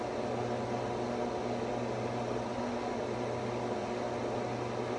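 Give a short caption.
Steady hum of a running motor or fan, with a low buzzing tone that does not change.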